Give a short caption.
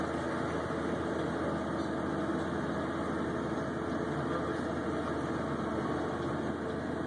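Snowcat's diesel engine running steadily while the machine grooms the slope, a constant even hum.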